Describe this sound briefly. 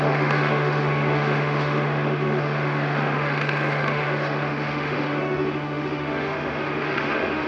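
Police helicopter passing overhead.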